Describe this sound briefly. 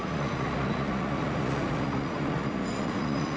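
Class 170 Turbostar diesel multiple unit running at the platform, its engine a steady low drone.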